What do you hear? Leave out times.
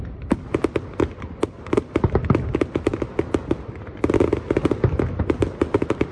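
Aerial fireworks display.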